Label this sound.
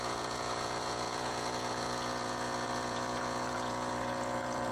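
coffee machine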